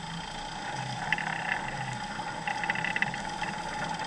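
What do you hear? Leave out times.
Off-road vehicle engine running steadily while driving slowly along a rough trail, with a steady whine over a low drone. Scattered knocks and rattles.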